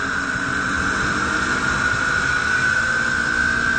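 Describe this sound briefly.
KTM RC 390's single-cylinder engine running under way, over steady road and wind noise.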